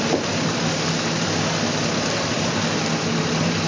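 Steady engine drone under a constant noisy din, with a few faint knocks.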